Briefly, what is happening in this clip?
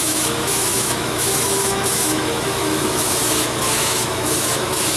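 Airbrush spraying paint in short on-off bursts of hissing air as the trigger is pressed and released, about a dozen bursts.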